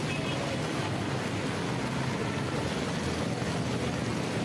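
Heavy rain pouring steadily, mixed with traffic running on the wet road: a dense, even hiss and rumble.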